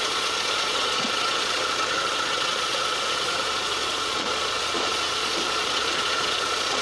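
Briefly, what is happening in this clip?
Small electric drive motor spinning the magnet rotor of a Marinov motor-generator, a steady mechanical running sound with a high tone.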